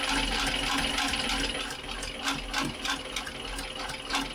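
Industrial roller-foot sewing machine stitching leather slowly: a steady motor hum with sharp stitch clicks, about two or three a second, a little uneven.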